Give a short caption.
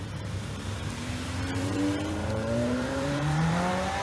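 Mercedes-AMG GLA 45's turbocharged four-cylinder accelerating away, its pitch rising through a gear.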